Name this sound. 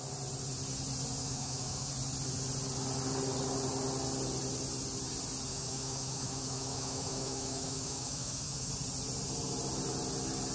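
cicada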